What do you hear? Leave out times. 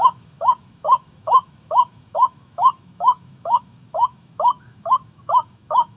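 White-breasted waterhen 'kruak' calls sounding as a trapping lure.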